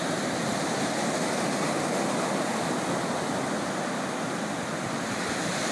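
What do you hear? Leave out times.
Small ocean waves breaking and washing up a sandy beach: a continuous hiss of surf that swells now and then as a wave comes in.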